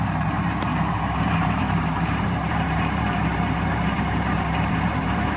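Tractor engine running steadily at idle, a low, even drone with no change in speed.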